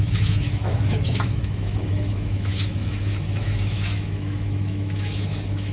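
Hand scooping dry-roasted grated coconut off a steel plate into a steel mixer jar: a series of brief scrapes and rustles of the flakes on metal, over a steady low hum.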